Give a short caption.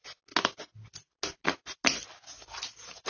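Scissors snipping and cutting through the packing tape and cardboard of a parcel: an irregular run of short, sharp snips and scrapes.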